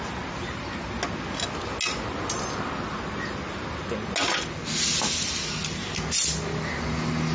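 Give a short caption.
Pressurised spray hissing in three blasts.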